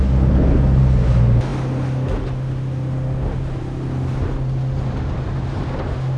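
A small boat's outboard motor running steadily under way, with wind and water rushing past the hull through the chop. The sound drops suddenly in level about one and a half seconds in, then carries on steady.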